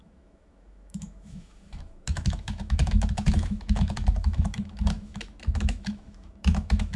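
Typing on a computer keyboard: a few scattered keystrokes, then a fast run of key clicks from about two seconds in, with a brief lull near the end.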